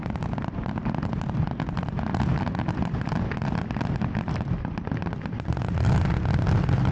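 Fireworks finale barrage: aerial shells bursting in rapid, overlapping succession, many bangs a second over a continuous low rumble, growing heaviest near the end.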